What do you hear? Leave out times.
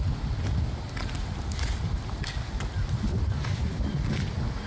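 Footsteps on rough tarmac and concrete.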